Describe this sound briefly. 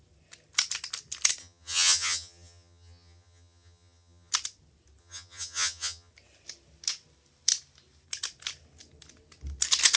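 Plastic pyraminx puzzle being turned by hand during a speed-solve: its pieces click and rasp in irregular bursts of quick turns.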